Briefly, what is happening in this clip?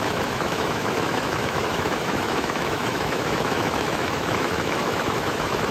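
Heavy tropical rain falling hard and steadily, heard from under a camping flysheet tarp as it hits the tarp overhead and the waterlogged ground.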